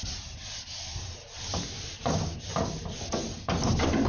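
Handheld whiteboard eraser rubbing marker writing off a whiteboard in repeated back-and-forth wiping strokes, the strokes coming more distinctly in the second half.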